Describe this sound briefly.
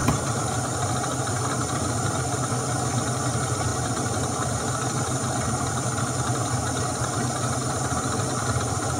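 Small gas canister backpacking stove (Etekcity) burning steadily under an Esbit stainless steel coffee maker as its water heats toward brewing: a faint, even burner hiss.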